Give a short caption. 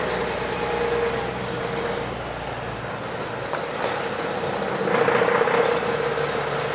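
An engine running steadily.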